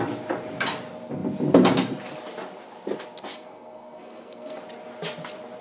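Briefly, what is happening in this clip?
Sliding gangway door between the cars of a JR West 227 series train opening and being passed through, with knocks and clatter and footsteps.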